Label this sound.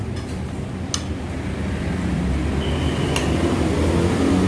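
vehicle engine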